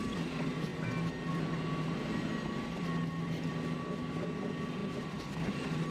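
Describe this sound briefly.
Laser cutter at work.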